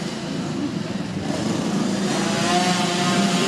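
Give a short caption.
Motocross dirt bikes revving and accelerating around a dirt track, the engine pitch rising and falling as they throttle on and off.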